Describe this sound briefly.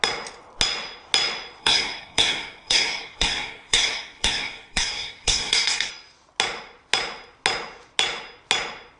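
Blacksmith's hand hammer striking a red-hot bar held in tongs on an anvil, after a brief clatter.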